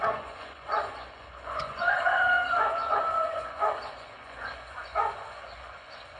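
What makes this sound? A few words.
dog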